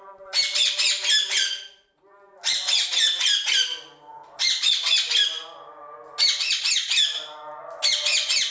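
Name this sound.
parakeet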